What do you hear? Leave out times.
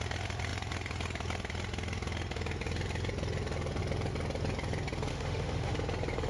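A dune buggy's rear-mounted engine idling steadily.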